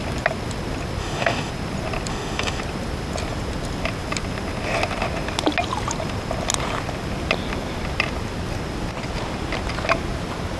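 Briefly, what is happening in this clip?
Scattered short clicks and taps of small tackle being handled while a hooked perch is freed with a hook extractor, about eight in all.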